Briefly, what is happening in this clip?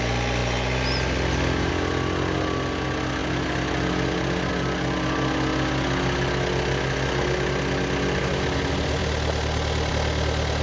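Tractor's diesel engine running steadily.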